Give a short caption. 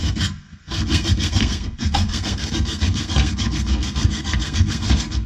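Small hand hacksaw cutting through a metric carriage bolt held in a bench vise: rapid back-and-forth strokes of the blade on metal.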